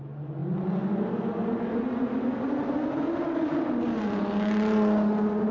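Car engine accelerating in a tunnel. The engine note swells in over the first second and climbs in pitch, then drops back a little past halfway and holds steady. A rushing noise grows to its loudest near the end.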